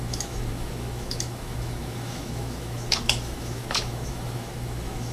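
A handful of short, sharp clicks from a computer mouse and keyboard at a desk, two of them close together about two and a half seconds in, over a steady low hum.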